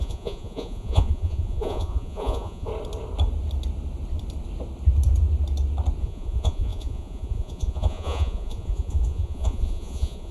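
Scattered light clicks and taps of a computer keyboard and mouse being worked, over a steady low hum.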